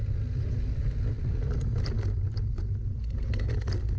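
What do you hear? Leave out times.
Wind buffeting the action camera's microphone on a fast mountain-bike descent, a steady low rumble, with tyres crunching over loose dirt and gravel and the bike rattling in many sharp clicks over rocks.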